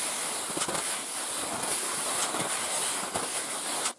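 Wooden skis shuffling and crunching through soft, wet spring snow with a weak crust, with irregular crunching strikes as the skier strides. The sound cuts off suddenly near the end.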